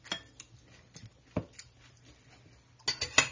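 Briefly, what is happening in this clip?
Metal spoon clinking and scraping against a ceramic bowl while a chopped salad is stirred, in scattered light clicks.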